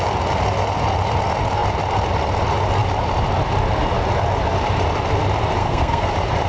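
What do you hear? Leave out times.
Drag race cars running with a steady engine drone.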